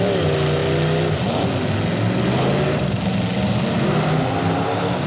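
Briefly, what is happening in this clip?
Several demolition-derby car engines revving hard, their pitch rising and falling over and over as the cars spin their wheels and ram each other, with an occasional dull knock of car bodies colliding.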